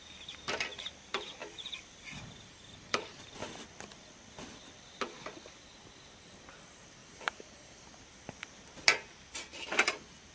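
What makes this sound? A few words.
kitchen utensils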